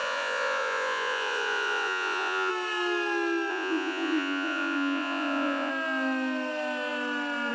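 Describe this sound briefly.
Federal Signal 3T22 electromechanical siren sounding its noon blast.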